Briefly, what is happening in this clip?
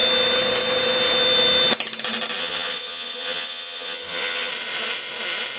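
Wire-feed arc welding on the steel frame of a homemade tire power hammer: a steady crackle laid down in several runs with short changes between them, as the tack welds are welded out in full.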